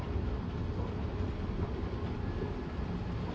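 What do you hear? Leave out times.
A steady low rumble with an even hiss above it, holding at much the same level throughout.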